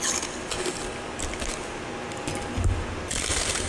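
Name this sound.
ice crunching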